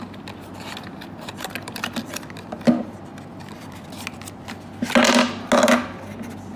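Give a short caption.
Rustling and clicking of a small cardboard box as its flaps are opened and its contents taken out.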